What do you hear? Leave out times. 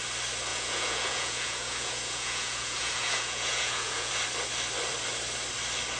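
Airbrush hissing steadily as it sprays MRP fine surface primer onto plastic model parts.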